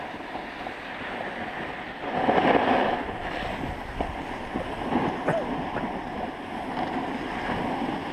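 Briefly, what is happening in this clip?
Snowboard sliding and scraping over packed snow, with several louder scraping surges as the board's edge digs in to turn or brake. Wind rushes over the camera microphone throughout.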